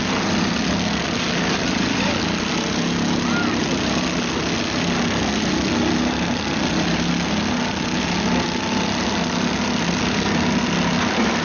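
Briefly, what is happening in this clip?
Several garden tractors' small engines running together in a steady, overlapping drone as the machines maneuver around each other.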